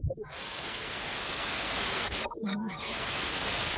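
Steady, loud hiss of static in the recording, broken by a few brief fragments of a man's voice talking into a handheld microphone.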